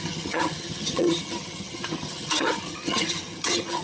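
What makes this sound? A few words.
stirring spoon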